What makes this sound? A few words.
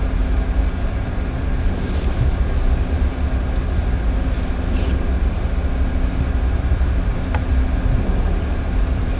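rumble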